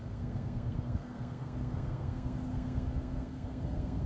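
Steady engine and road rumble heard from inside a moving vehicle, with a constant low hum.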